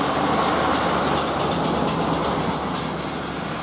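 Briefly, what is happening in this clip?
Highway traffic: buses and trucks passing one after another, engine and tyre noise swelling and fading in several waves.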